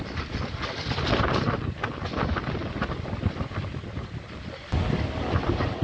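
Passenger train moving out along a station platform, heard from an open coach door: running noise from the coach with a low rumble and short knocks, and wind buffeting the microphone. The rumble gets louder about four and a half seconds in.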